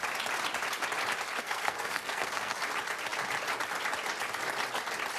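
A small audience clapping its hands in steady applause.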